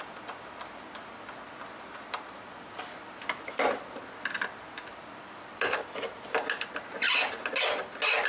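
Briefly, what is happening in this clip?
Hex key turning a socket head screw into a 3D-printed plastic mount bar.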